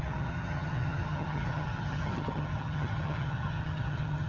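Idling truck engine: a steady low drone.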